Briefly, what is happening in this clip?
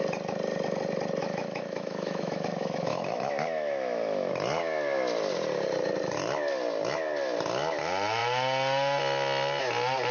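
Petrol chainsaw cutting through a felled coconut palm trunk.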